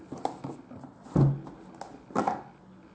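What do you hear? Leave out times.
A rigid cardboard product box being handled and its hinged lid opened: a few short taps and knocks of the packaging, with quieter rustling between them.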